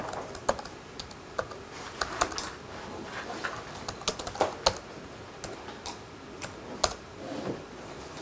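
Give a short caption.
Computer keyboard being typed on: irregular runs of single key clicks with short pauses between them.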